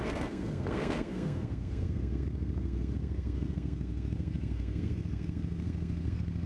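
KTM 990 Adventure's V-twin engine breathing through FMF Q4 slip-on mufflers: revved twice in quick throttle blips, then settling to a steady, evenly pulsing idle about one and a half seconds in.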